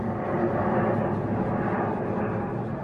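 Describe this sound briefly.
Aircraft passing overhead, a steady engine roar that slowly fades away.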